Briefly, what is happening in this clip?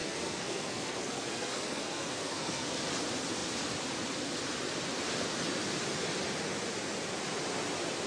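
Steady rushing noise of wind and surf, with wind buffeting the microphone; it swells and eases slightly but never breaks.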